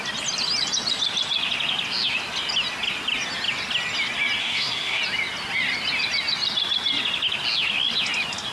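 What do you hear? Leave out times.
Several songbirds singing at once, a dense run of quick overlapping chirps and trills.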